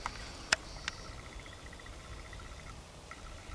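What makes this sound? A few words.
rake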